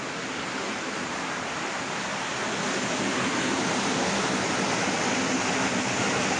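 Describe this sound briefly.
Floodwater rushing through a house: muddy water streaming across the floor and pouring in through a window in a torrent.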